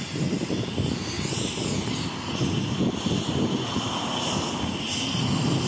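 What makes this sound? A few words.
bus engine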